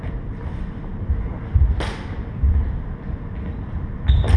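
A sword-fencing bout on a wooden gym floor: low thuds of footwork throughout, with a sharp hit about two seconds in and another near the end.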